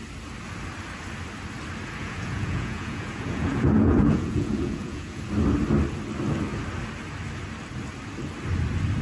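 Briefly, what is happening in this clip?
Thunderstorm.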